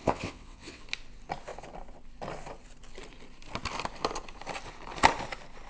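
Plastic packaging crinkling and rustling, with irregular light clicks and taps as resin model parts are handled; the sharpest click comes about four and a half seconds in.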